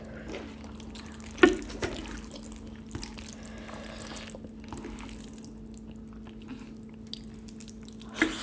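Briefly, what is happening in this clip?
Close-up eating sounds: fingers squishing and mixing rice soaked in kadhi, and mouths chewing and smacking wetly, with scattered short clicks and smacks.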